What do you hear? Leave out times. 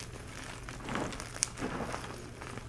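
Blocks of dyed chalk crushed and crumbled by hand, with soft crunches and sharp cracks at irregular intervals and crumbs and powder sifting between them.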